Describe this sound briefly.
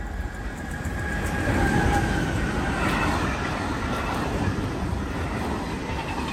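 Container freight train passing close by, its wagons rumbling and clattering over the rails.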